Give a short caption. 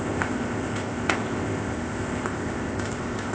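Steady background hum with a low steady tone.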